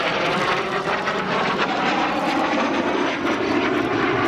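Kawasaki T-4 jet trainer flying past, its twin turbofan engines a steady loud rush.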